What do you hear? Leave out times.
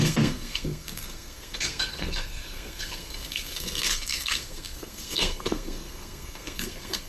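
A knife prying and scraping under the glued-in battery of a 13-inch late-2013 MacBook Pro, breaking up the battery adhesive: irregular small clicks, scrapes and knocks against the aluminium case.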